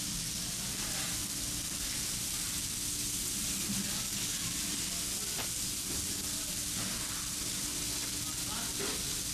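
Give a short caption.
Steaks sizzling on a hot ridged grill, a steady hiss of fat and juices frying, over a steady low hum.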